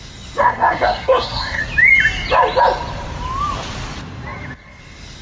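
Short, high, yelping animal calls in several quick bursts, each a few rapid yips with rising and falling pitch.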